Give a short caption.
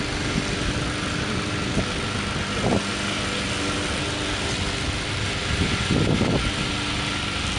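Gas engine of an MTD 20-inch walk-behind lawn mower running steadily as the remote-controlled mower drives across the grass.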